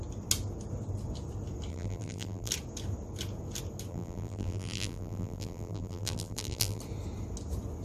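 Scattered small clicks and taps of a DJI Spark remote controller's plastic casing and small parts being handled during disassembly, over a steady low hum.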